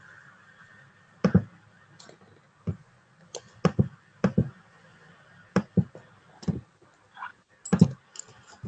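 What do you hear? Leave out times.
Irregular clicking at a computer: about twenty separate sharp clicks at uneven intervals, some in quick pairs and short clusters.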